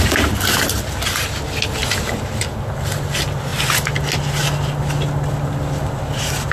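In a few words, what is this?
footsteps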